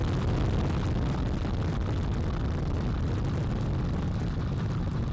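Space Launch System rocket at liftoff, its four RS-25 core-stage engines and two solid rocket boosters giving a loud, steady, deep rumble.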